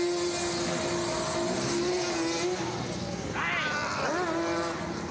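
Sport quad's engine held at high, steady revs while it spins donuts, briefly dipping and climbing back right at the start. About three seconds in the steady note drops away and shorter engine revs rise and fall.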